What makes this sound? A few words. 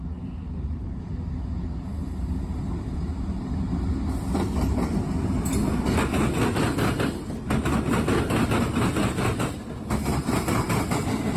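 freight train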